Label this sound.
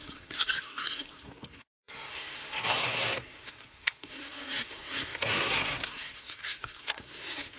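spoon scraping frost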